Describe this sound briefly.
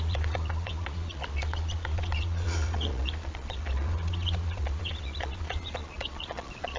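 Ducklings cheeping in many short high peeps while they peck at grain in a plastic basin, over a low rumble.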